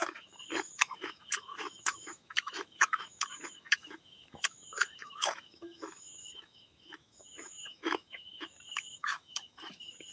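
Close-miked chewing and lip-smacking of rice and fried fish eaten by hand, a quick irregular run of wet mouth clicks. Behind it a short high chirp repeats about once a second.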